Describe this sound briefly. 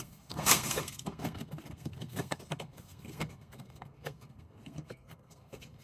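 Hands working a computer power supply's circuit board and wires in its sheet-metal casing: irregular small clicks, rattles and scrapes.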